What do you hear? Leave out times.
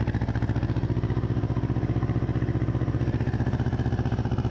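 Ursus C-330M tractor's two-cylinder diesel engine pulling a plough.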